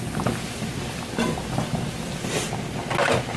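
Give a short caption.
Wooden spoon stirring sliced onions and mushrooms in a frying skillet, with irregular light taps and scrapes against the pan.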